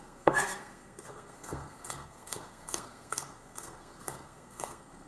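Chef's knife slicing garlic cloves into thin rounds on a wooden cutting board, the blade knocking faintly on the board about twice a second, with one louder knock about half a second in.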